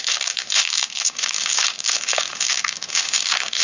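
Foil trading-card pack wrapper being torn open and peeled back by hand, a run of irregular crinkles and short tearing crackles.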